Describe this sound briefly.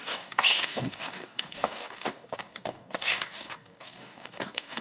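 Fast table tennis rally: a celluloid ball clicking rapidly and irregularly off paddles and table.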